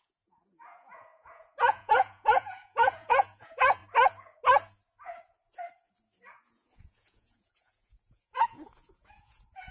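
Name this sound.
dog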